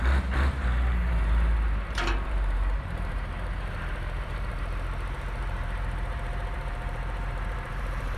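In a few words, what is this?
wheel loader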